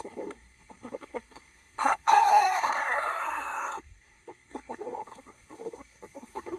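A rooster crows once about two seconds in, a loud call of nearly two seconds that falls slightly in pitch. Around it, chickens give short clucks and make quick sharp pecking and tearing sounds as they feed on millet plants.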